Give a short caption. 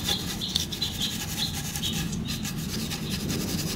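A stiff-bristled chip brush, carrying almost no paint, is dragged lightly back and forth over a painted wooden cabinet door in dry brushing. It makes faint, repeated scratchy strokes.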